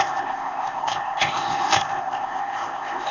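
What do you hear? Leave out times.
Irregular metallic clicks from the levers of a Regula 701 cuckoo clock movement being worked by hand.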